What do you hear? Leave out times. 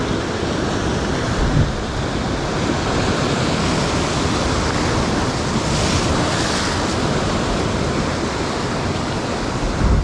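Ocean surf breaking and washing over coastal rocks in a steady rush.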